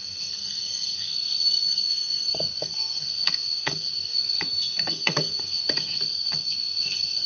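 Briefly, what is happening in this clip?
Scattered light clicks and knocks of a metal magneto (generator) cover being handled and fitted onto a motorcycle engine's crankcase.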